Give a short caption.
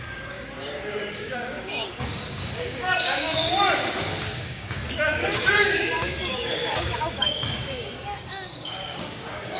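Basketball being dribbled on a hardwood gym floor during play, with short high sneaker squeaks and players and onlookers talking, all echoing in a large gymnasium.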